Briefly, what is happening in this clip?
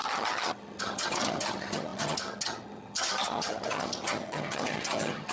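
Electromechanical relays in an Express Lift relay-logic controller cabinet clicking and clacking in quick irregular runs with short lulls as they pull in and drop out while the lift answers a call, over a steady low electrical hum.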